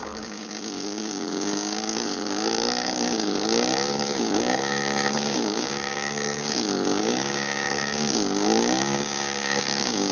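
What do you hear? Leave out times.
Pneumatic air chisel running against stone as it cuts along a template outline. Its buzz rises and falls in pitch as it works.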